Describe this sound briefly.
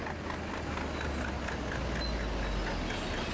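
Diesel engine of a Kramat Djati intercity coach running as it drives past close by.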